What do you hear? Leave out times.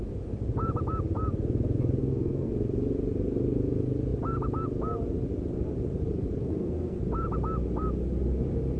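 Zebra dove calling.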